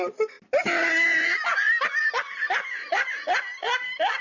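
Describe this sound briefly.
Laughter: a quick run of high-pitched laughs.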